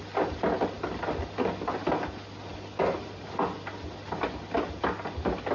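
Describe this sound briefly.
Washing machine drum turning with an iPhone 11 tumbling inside it, knocking and clattering against the drum over a steady low hum.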